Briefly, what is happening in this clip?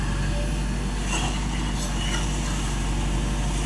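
JCB backhoe loader's diesel engine running steadily as it works, with a thin steady whine over the low drone.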